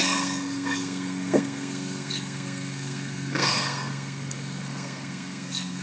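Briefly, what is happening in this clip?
Handling noise: scattered sharp clicks and knocks as a hand moves a Nerf blaster and the camera against a plastic play structure, with two short rustles, over a steady low hum.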